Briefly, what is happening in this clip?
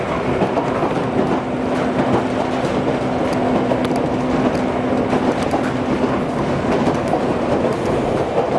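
Running noise heard inside a Jōmō Electric Railway 700-series electric car (ex-Keio Inokashira Line stock) travelling at speed: a steady rumble of wheels on rails.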